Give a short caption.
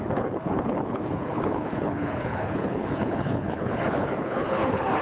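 Race car engines running on the circuit.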